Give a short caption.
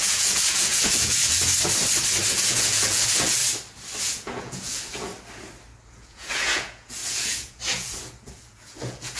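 Sandpaper on a hand sanding pad rubbed in quick back-and-forth strokes over a plastic Yamaha TZR250 fairing panel, a dry scratchy rasp.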